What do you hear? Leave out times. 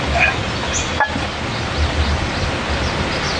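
Hands clearing ground cover: plants pulled and twigs, leaves and stones snapping and crackling in irregular sharp clicks, over a steady background hiss.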